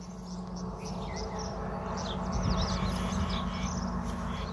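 Small birds chirping in short, quick calls over a low steady rumble.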